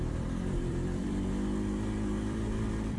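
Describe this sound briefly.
Honda Rancher 420 ATV's single-cylinder engine running hard under throttle.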